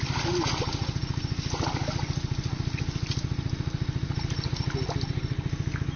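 Muddy water trickling and sloshing as hands grope through a shallow flooded ditch for fish, with a few small splashes, over a steady low drone.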